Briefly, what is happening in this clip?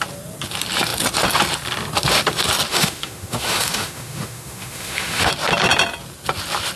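Charred, dry outer bracts of a roasted banana heart being peeled off by hand: irregular crackling and rustling, with a few sharper cracks.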